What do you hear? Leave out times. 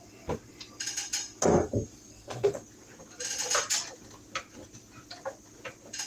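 Scattered clicks and metallic clinks of a hand tool and copper wire ends being worked at an electrical box, with short scratchy rustles between them and a few sharper knocks.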